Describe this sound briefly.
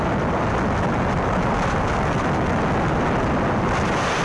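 Steady wind rush on the microphone and road noise from a moving motorcycle.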